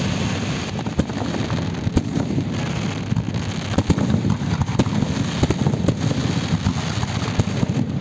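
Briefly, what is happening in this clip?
Fireworks display: a dense, unbroken barrage of bangs and crackling.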